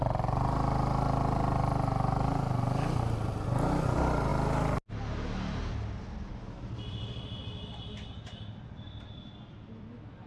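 Motorcycle engine running steadily while the bike is ridden. It cuts off abruptly about four and a half seconds in, leaving much quieter background with a few faint clicks.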